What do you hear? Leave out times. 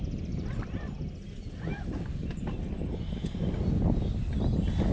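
Wind buffeting the microphone, a rough low rumble that swells and fades.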